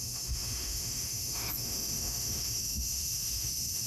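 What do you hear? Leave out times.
A steady high-pitched hiss, like insects chirring.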